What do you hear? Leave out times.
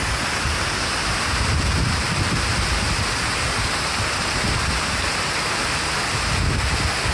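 Steady rush of a wide waterfall of many thin streams pouring over a rock face into a pool.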